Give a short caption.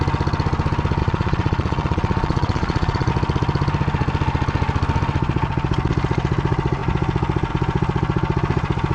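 Walk-behind tractor's small single-cylinder engine running steadily under load as the machine drives along, with a fast, even beat. The engine is warmed up, but the cold transmission is still turning stiffly.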